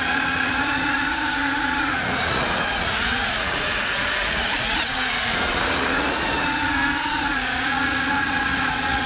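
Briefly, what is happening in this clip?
FPV racing quadcopter's brushless motors and propellers whining in flight.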